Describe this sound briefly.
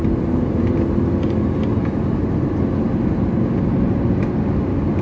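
Steady road and engine rumble of a car on the move, heard from inside its cabin.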